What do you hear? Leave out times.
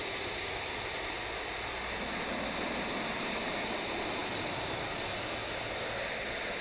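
Steady hiss of water spraying onto a car in an automatic car wash, heard from inside the car's cabin.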